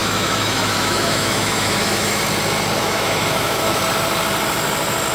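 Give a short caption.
Tractor engine running steadily under work, pulling a rear-mounted disc implement through the soil.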